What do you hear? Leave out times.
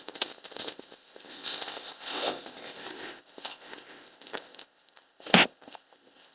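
Irregular crackling and rustling with many scattered sharp clicks.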